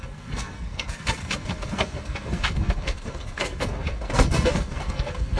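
A Kramer telehandler's diesel engine running under load as it lifts and tips a car, with many sharp clanks and scrapes of the car's body being forced up.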